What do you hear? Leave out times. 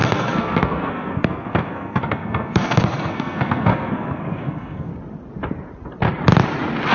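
Fireworks going off: a string of loud, irregular bangs from aerial shells and firecrackers, each echoing, over constant crackle.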